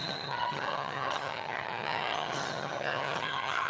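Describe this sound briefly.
Volleyball rallies on an indoor court: the ball is struck and hits the floor several times. Players and spectators call out and shout over it, and the sound echoes around a large gym.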